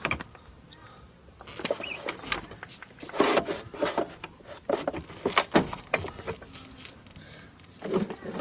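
Scattered metal scrapes and knocks with short squeaks as a pry bar is worked under a golf cart's leaf spring to wiggle it loose.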